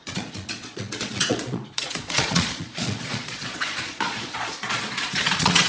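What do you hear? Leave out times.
A dog's claws clicking and pattering quickly and unevenly on hardwood stairs as it runs up the steps.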